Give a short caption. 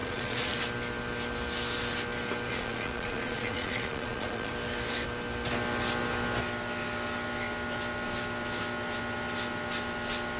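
Paintbrush stroking oil-based polyurethane onto cedar wood.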